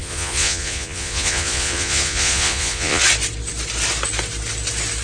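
Husks of a hot microwaved ear of corn rustling and tearing as they are peeled back by hand, with a louder rip about three seconds in.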